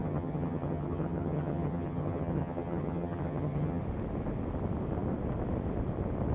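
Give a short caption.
Steady rush of breaking ocean waves mixed with wind buffeting the microphone, a constant low rumbling noise.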